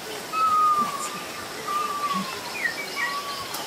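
Three thin, slightly falling whistled calls from an animal, with a few short chirps between the second and third, over a faint outdoor hiss.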